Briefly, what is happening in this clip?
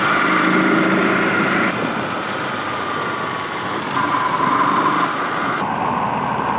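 Yamaha R15 motorcycle's single-cylinder engine running on the move, mixed with wind and road noise.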